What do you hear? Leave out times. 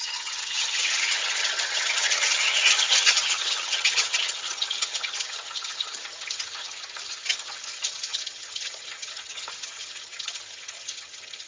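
An egg frying in oil in a small cast-iron skillet.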